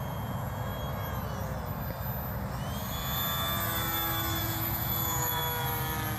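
Small electric RC plane's brushless outrunner motor and propeller whining in flight, the pitch of its tones shifting from about two and a half seconds in, over a low rumble.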